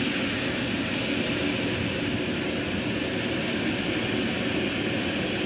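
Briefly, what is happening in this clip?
Jet engines of an Airbus A320neo airliner running steadily on the runway: a continuous rumble with a steady hum and a faint high whine, holding an even level without spooling up.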